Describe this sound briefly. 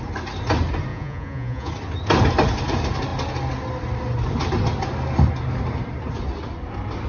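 Peterbilt 520 side-loader garbage truck's engine running steadily, with scattered sharp metallic clanks and knocks as it works the street.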